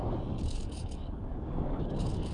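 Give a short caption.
Air rushing over the microphone of an onboard camera on a 2 m balsa RC glider in flight.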